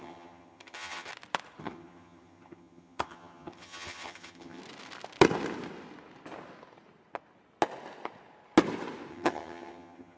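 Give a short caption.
Fireworks going off: about twenty sharp bangs at irregular intervals, mixed with longer hissing, crackling bursts.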